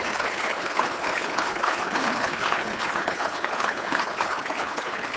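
Audience applauding: dense, steady hand clapping from a room full of people.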